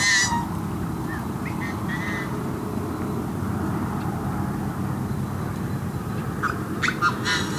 Metabolic Studio Sonic Division Archives:
Sunset Chorus of Birds on Diaz Lake. Includes ambient traffic noise from highway 395. Recorded on Zoom H4N
California, United States